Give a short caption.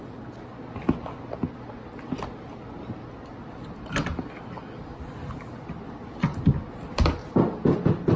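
Crunching and chewing of crunchy spicy corn snacks (Hot Cheetos and Takis), with clicks and rustles as a plastic snack container is handled.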